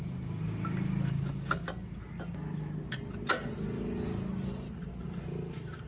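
Steady low hum with scattered light clicks and one sharp knock about three and a half seconds in.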